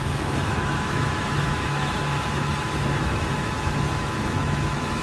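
Speedboat engine running steadily at speed, with a steady rushing noise over it and a faint thin whine.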